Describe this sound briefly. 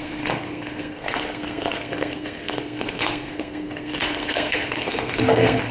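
Plastic packaging of crab sticks crinkling and rustling in irregular short clicks as it is handled and cut open with scissors, over a faint steady hum.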